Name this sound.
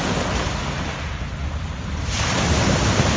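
lake waves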